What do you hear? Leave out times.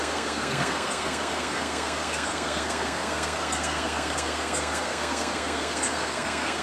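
Train approaching through a tunnel.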